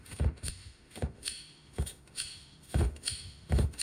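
Lock wire pliers twisting stainless steel safety wire: a string of sharp metallic clicks, two or three a second, some with a dull knock under them.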